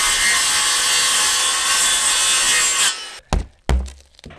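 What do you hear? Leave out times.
Makita corded magnesium circular saw cutting through OSB roof sheathing, the opening for a roof vent, with a steady motor whine under the cutting noise.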